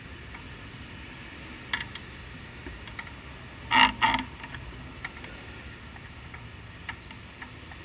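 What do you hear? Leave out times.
Steady low rumble with scattered clicks and rattles from a parked race car's cockpit as the strapped-in driver shifts.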